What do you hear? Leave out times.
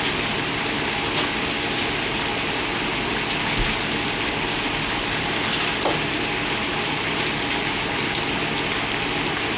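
Chicken karaage deep-frying in a pan of hot oil: a steady sizzling hiss with scattered pops and crackles.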